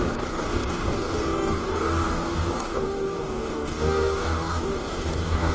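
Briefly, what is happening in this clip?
Yamaha DT125 YPVS two-stroke single-cylinder engine being ridden, its note rising and falling over and over with the throttle.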